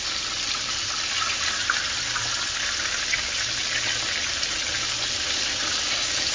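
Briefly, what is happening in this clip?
Battered turkey thighs deep-frying in hot oil in a cast-iron skillet: a steady sizzle.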